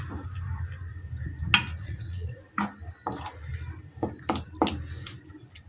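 Wooden spatula stirring thick curry gravy in a pan: soft squelching with irregular scrapes and taps against the pan, over a low steady hum.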